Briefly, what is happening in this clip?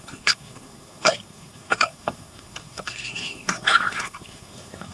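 Metal clinks and scrapes of a clean-out tool pushing soil out of a hand soil auger's bit: a scattering of sharp clicks.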